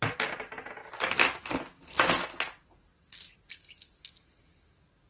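Small gemstone pebbles clicking and clattering against each other and the tabletop as they are picked up and gathered in a hand. A dense rattle lasts about two and a half seconds, followed by four separate light clicks.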